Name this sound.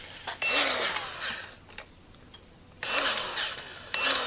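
grease gun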